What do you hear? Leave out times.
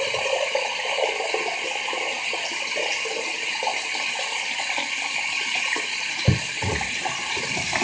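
Water running steadily from a bathtub tap, filling a bucket.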